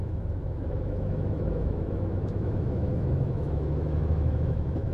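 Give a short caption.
MAN Lion's Coach diesel engine running with a steady low note.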